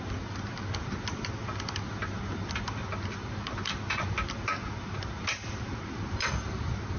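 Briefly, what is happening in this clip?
Hand tools and metal fasteners clicking and clinking irregularly as parts are worked loose.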